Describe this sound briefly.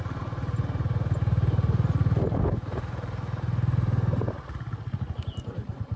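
Motorcycle engine running under way with a low, evenly pulsing rumble.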